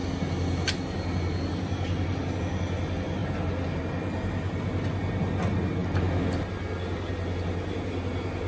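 Workshop lathes and electric motors running steadily with a low hum and dense mechanical rumble, with a few sharp clicks.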